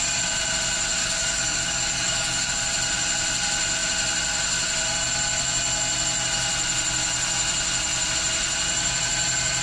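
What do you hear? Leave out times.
Small benchtop metal lathe running steadily at speed, its motor and spinning chuck giving a constant whine made of several fixed tones.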